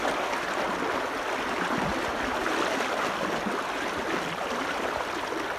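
Steady rushing of a rain-swollen creek, running full and knee-deep around someone wading across it.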